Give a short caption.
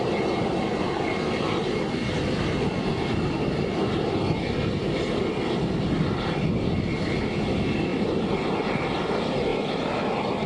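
F-16AM's Pratt & Whitney F100-220E turbofan running steadily on the ground: an even rush of jet noise with a faint thin whine above it.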